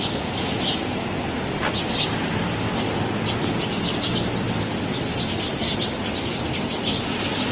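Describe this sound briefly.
A flock of Eurasian tree sparrows chirping continually, with many short, high, overlapping chirps, over a steady low background hum.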